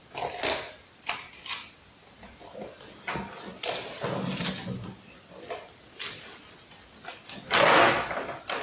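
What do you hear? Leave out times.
Irregular metallic clanks, rattles and scrapes of a saw chain and guide bar being worked off a chainsaw and set down on a wooden workbench.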